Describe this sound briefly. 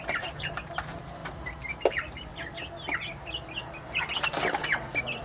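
Young chicks peeping over and over in short high chirps while they eat, mixed with many sharp taps of pecking.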